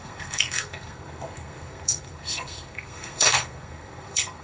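Light, scattered clicks and scrapes of a metal spoon against a glass bowl and lavash sheets as cottage cheese is spooned out, with one louder tap about three and a half seconds in.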